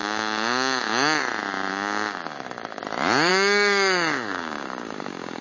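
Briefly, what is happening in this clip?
Super Tigre G40 two-stroke glow engine running at full throttle with a steady high-pitched whine at about 13,500 rpm.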